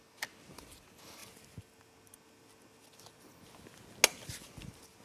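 Scattered metal clicks and taps as hand tools work a cotter pin through a castle nut on a wheel hub and bend it over, with one sharp click about four seconds in.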